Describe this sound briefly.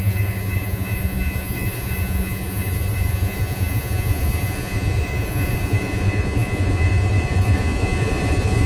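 Canadian Pacific GE ES44AC diesel locomotive approaching and passing, its engine rumble growing louder as it nears.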